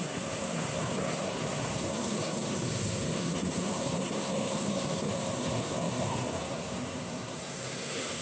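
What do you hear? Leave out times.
Small ocean waves breaking and washing up a sandy beach.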